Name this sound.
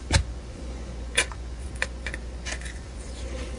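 paper cutting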